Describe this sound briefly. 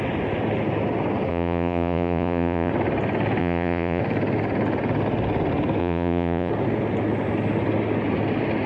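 Distant helicopter hovering, a steady rotor and engine drone that holds level throughout.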